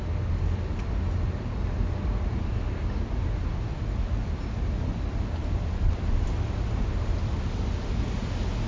Niehl, Köln, Deutschland - pedestrian bridge, freighter passing
Köln Niehl, harbour area, on the pedestrian bridge. drones of a cargo ship passing nearby on the river Rhein.
(Sony PCM D50, DPA4060)